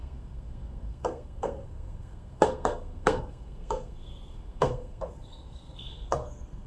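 Chalk tapping and scraping on a blackboard while writing: about nine sharp, irregular taps over several seconds, with a faint brief high squeak between some of them.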